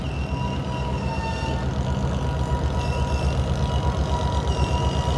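An engine running steadily, with a fast, even low pulsing and two faint steady tones higher up.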